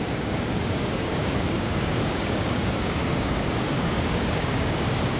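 Steady rush of a waterfall and the rapids below it, the stream running very high and fast over granite rocks.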